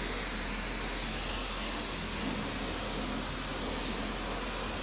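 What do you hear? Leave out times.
High-pressure car-wash spray wand blasting water onto a soapy car wheel and tyre: a steady, loud hiss of the jet.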